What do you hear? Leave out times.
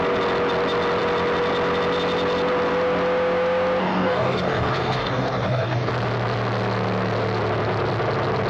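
Derestricted 2005 Yamaha YBR 125's single-cylinder four-stroke engine running under way.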